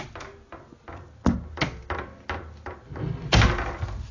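An interior door worked by its lever handle: small latch and handle clicks, then two sharp thumps, the louder about three and a half seconds in.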